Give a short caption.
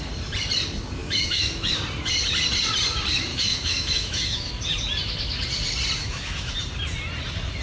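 Nestling songbirds begging from the nest with repeated high thin chirps while a parent bird stands at the nest.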